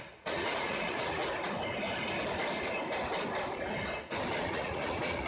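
Passenger coaches of the Mahabodhi Express passing close at speed: a loud, continuous rolling rumble of steel wheels on rail, with the cracking clatter of wheels over the track. The noise dips briefly just after the start and again about four seconds in, coming back abruptly each time.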